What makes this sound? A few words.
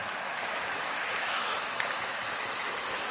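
traffic noise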